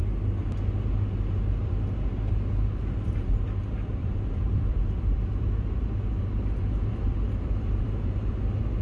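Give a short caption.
Steady low rumble of a car's engine and tyres on a snowy road, heard from inside the cabin while driving.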